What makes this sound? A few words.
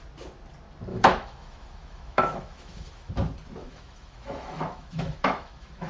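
handled objects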